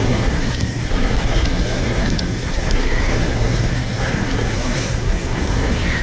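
Mountain bike riding fast down a dirt singletrack, heard through an action camera's microphone: steady wind buffeting with tyres rolling over the dirt, and the bike rattling over bumps in scattered clicks and knocks.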